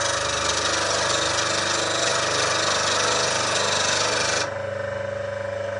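A beading and parting tool held in a jig and ground on the white wheel of an Axminster Trade slow-speed bench grinder, rocked gently side to side: a steady hiss of steel on the wheel for nearly five seconds that stops abruptly as the tool comes off. The grinder's motor keeps humming steadily throughout.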